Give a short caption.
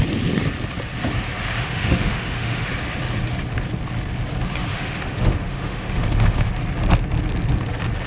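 Enduro mountain bike riding over a dry dirt trail: the tyres crunch and crackle over loose grit and dry leaves, with the bike rattling under a low rumble.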